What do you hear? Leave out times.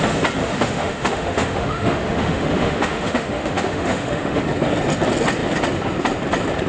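Steam-hauled train running on the line, its wheels clattering steadily over the rail joints.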